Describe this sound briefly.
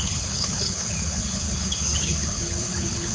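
A steady, high-pitched insect chorus over a low rumble.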